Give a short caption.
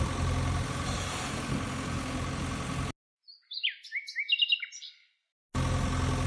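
An engine idling steadily at an even pitch.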